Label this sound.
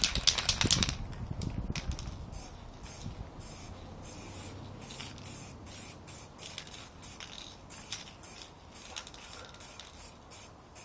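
spray paint can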